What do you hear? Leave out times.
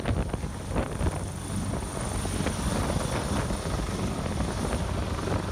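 AgustaWestland AW139 twin-turbine helicopter taking off and climbing away.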